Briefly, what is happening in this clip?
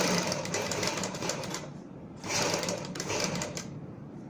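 Sewing machine stitching a pearl-beaded lace edging onto a fabric strip.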